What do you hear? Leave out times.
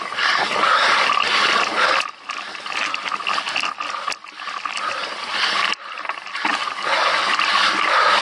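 Cyclocross bike ridden fast over a dirt and leaf-covered trail, heard from a handlebar-mounted camera: tyre noise over the rough ground with the chain and bike rattling, rising and falling unevenly with the bumps.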